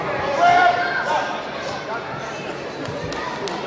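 Spectators' voices and shouts echoing in a large hall during a full-contact karate bout, loudest about a second in. A few short sharp knocks near the end.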